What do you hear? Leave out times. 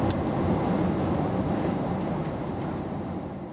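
Steady rumble and rush of a Boeing 767-300's cabin at high altitude: jet engine and airflow noise heard from a window seat.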